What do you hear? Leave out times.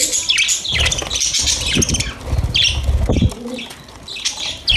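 A flock of budgerigars chattering and chirping continuously while pecking at seed, with many short sharp clicks of beaks at the food.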